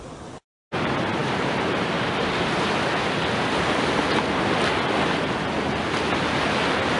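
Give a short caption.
Sea surf washing up a beach.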